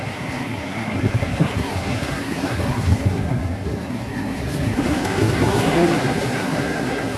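Sea surf washing against the rocks of a jetty, mixed with wind buffeting the microphone: a steady rush that swells louder around five and a half seconds in.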